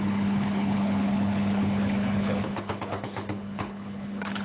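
Beef mince sizzling in a frying pan over a steady low hum. About two and a half seconds in comes a quick run of clicks and scrapes as a wooden spatula stirs the pan, and a few more come near the end.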